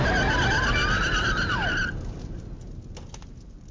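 Car tyres screeching over a revving engine. The squeal holds steady and cuts off about two seconds in, leaving a fading rumble with a few crackles.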